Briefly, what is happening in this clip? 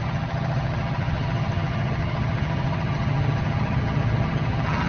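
1983 John Deere 2150 tractor's three-cylinder diesel engine running steadily at low speed as the tractor is driven slowly.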